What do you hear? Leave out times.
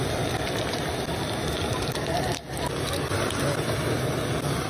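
Busy street ambience at a roadside food stall.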